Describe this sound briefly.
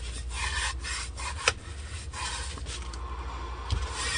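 Gloved fingertips rubbing glitter down onto a tumbler, pressed hard into the tacky coat.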